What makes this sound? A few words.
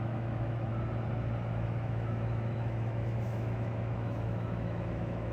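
skid-steer loader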